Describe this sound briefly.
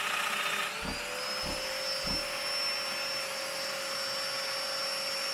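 Domino loose-tenon joiner cutting mortises in window-frame stock.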